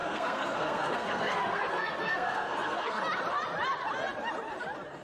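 Sitcom studio audience laughing after a punchline, the laughter dying down near the end.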